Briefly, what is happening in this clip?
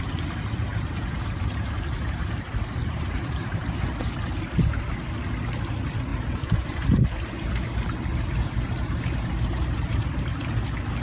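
Steady trickle of running water in a garden koi pond, over a steady low rumble.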